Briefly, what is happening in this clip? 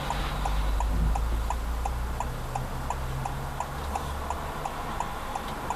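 Car's turn-signal indicator ticking steadily inside the cabin.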